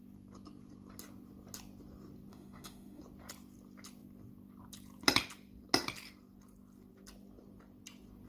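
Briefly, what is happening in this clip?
A metal fork clinking and scraping against a plate while scooping up jollof rice, with soft chewing between scoops.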